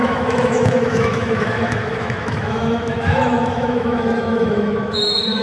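Basketball bouncing on a hard indoor court amid many voices, with a short high tone near the end.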